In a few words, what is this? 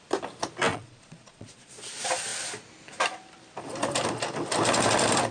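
sewing machine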